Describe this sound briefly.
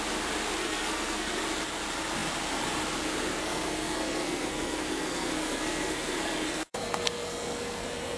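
Steady mechanical hum and hiss of background noise.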